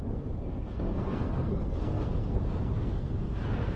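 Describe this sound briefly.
Strong wind buffeting the microphone in a loud, steady rush with irregular surges, from moving fast downhill on skis through snow.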